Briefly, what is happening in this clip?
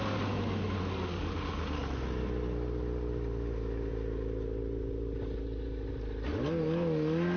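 Yamaha Apex snowmobile's four-stroke four-cylinder engine winding down as the sled slows, with wind rushing over the microphone.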